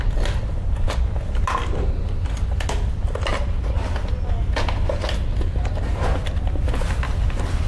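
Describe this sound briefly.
Irregular clicks, knocks and rustles of plastic and wire as circuit breakers and their cables are pushed and seated into a wall-mounted distribution board box, with a screwdriver worked among the wires.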